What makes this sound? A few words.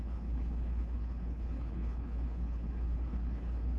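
keyboard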